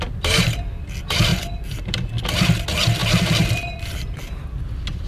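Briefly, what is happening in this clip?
Sewing machine running with a steady hum.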